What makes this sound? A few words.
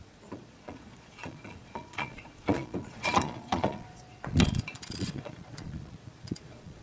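ratchet wrench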